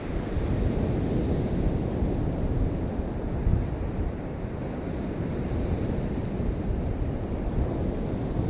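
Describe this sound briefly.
Rough-sea surf breaking on a sandy beach, a steady wash of noise that swells and falls in slow surges, with wind buffeting the microphone.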